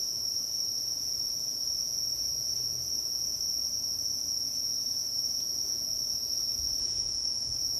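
Insects trilling steadily at one high pitch, unbroken throughout, over a low background rumble, with a soft thump near the end.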